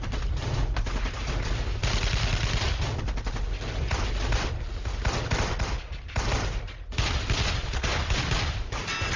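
Sustained heavy gunfire: rapid, dense bursts of automatic fire over a continuous low rumble.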